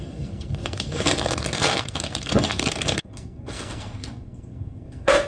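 Crinkling of a thin plastic shopping bag and a pretzel bag as they are grabbed and handled, dense for a couple of seconds and then stopping abruptly. Scattered lighter rustles follow, with one short, loud rustle of the pretzel bag near the end.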